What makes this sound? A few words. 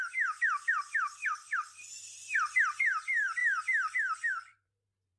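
bird whistle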